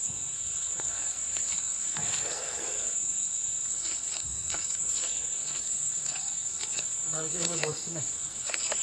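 Steady high-pitched drone of insects, with a few faint clicks and rustles.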